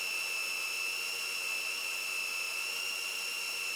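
Countertop blender motor running steadily at full speed with a high whine, grinding raw ground-pork meatball paste with salt and white pepper.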